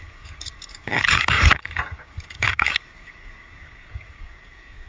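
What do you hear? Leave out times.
Wind buffeting and handling knocks on a head-mounted camera.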